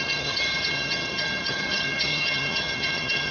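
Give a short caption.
Railroad grade-crossing warning bell ringing with rapid, evenly repeated ringing strikes, sounding as a train approaches.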